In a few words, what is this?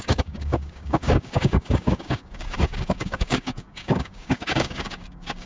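tool handling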